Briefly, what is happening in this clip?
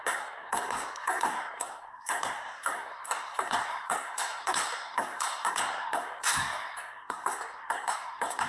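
Table tennis rally with topspin strokes.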